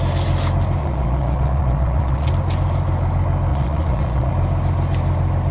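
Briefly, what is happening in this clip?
Tractor engine and forage chopper running at a steady speed, a constant low hum. Corn leaves brush and rustle briefly several times.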